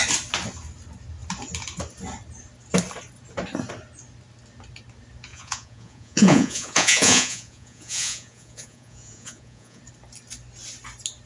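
Rustling and light clicking as artificial flowers and florist wire are handled and bunched together. Two louder bursts come about six and seven seconds in.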